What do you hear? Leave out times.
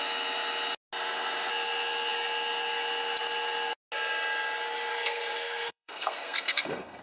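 Loud, steady engine or machinery noise holding several fixed tones, cut off abruptly a few times.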